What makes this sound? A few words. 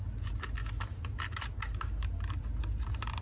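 handling clicks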